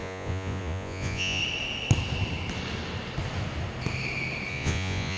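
Futsal ball kicked on an indoor court, with sharp echoing kicks about one and a half seconds in (the loudest) and about four and a half seconds in, and a few lighter touches. Between them come high, drawn-out squeaks over the steady din of the hall.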